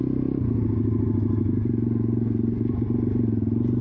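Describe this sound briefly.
Sur-Ron electric dirt bike being ridden over a bumpy dirt trail: the motor's whine rises and falls with speed, over the clatter and rattle of the bike on rough ground.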